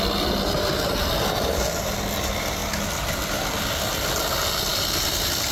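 Small electric motor and gearing of a Märklin Z-scale Class 194 model locomotive running along the track, a steady whir that drops in level about one and a half seconds in.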